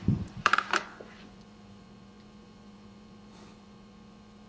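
Steady low hum in a quiet room, with a few short, soft breathy sounds in the first second.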